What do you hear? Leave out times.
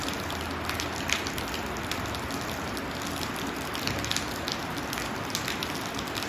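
Steady rain falling, with many individual drops tapping irregularly close by over an even hiss.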